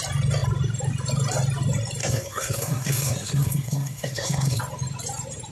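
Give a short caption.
Motorcycle riding over a rough gravel road: loose stones crackling and knocking under the tyres.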